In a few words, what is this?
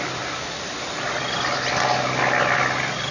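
ambience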